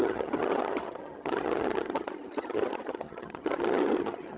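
Aerial fireworks: a sharp bang about a second in, then two waves of dense crackling, the second starting near the end.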